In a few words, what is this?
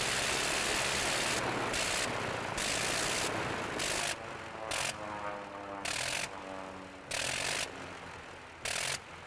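aircraft engine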